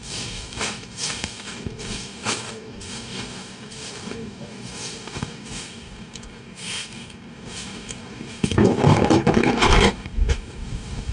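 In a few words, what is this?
broom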